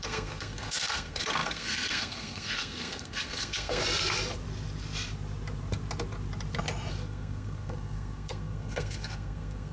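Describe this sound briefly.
Steel tape measure being handled against the speaker cabinet.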